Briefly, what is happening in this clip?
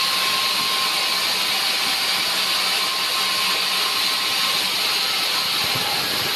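Large sawmill band saw running and cutting dry timber: a loud, steady hiss of the blade over a low motor hum.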